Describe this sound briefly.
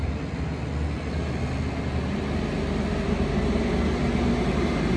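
A Scania prime mover's diesel engine idling steadily.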